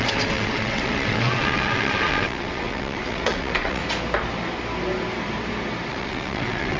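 Steady machine-shop hum with light metallic clicks: tools clinking in a tool drawer, then about a second after a cut, three sharp taps of a hand tool against a part in a milling-machine vise.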